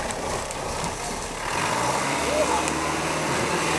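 Land Rover Defender 90 engine running as the vehicle comes down a steep muddy track and drives past; its low, steady engine note comes in more strongly about two seconds in.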